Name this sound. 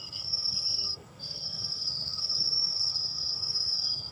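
insect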